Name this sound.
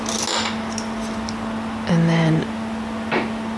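craft tools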